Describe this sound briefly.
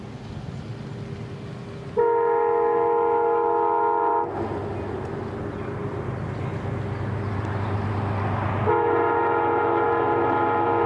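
Amtrak GE Genesis P32AC-DM locomotive's air horn sounding three blasts as the train approaches at speed.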